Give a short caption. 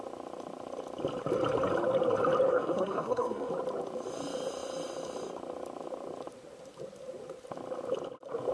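Underwater sound heard through the camera housing: a scuba diver breathing through a regulator.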